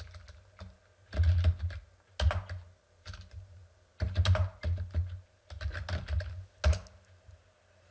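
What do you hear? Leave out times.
Computer keyboard typing: clusters of keystroke clicks, each with a dull low thud, in short bursts with pauses between, as a command is typed at a terminal.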